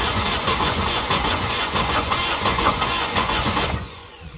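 A Volkswagen Golf Mk1 engine turning with a rough, uneven beat, then cutting out about four seconds in and winding down with a falling whine. The engine has no compression in cylinders 1 and 4.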